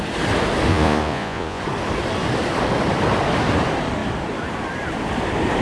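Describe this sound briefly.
Small waves breaking and washing up onto a sandy beach.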